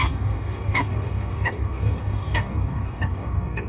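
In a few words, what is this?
goose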